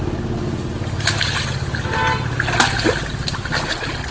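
A hooked catfish thrashing and splashing at the water's surface, with two sharp splashes about a second and a half and two and a half seconds in, the second the loudest. Under it runs a steady low rumble.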